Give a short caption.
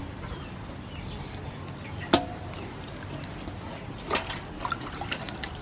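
Water sloshing and dripping in a metal basin as a raw pork leg is rinsed and scrubbed by hand, with scattered sharp clicks and knocks.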